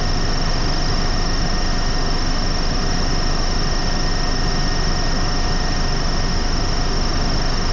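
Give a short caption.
Helicopter in flight heard from on board: a loud, unbroken rush of turbine and rotor noise with a steady high whine held above it.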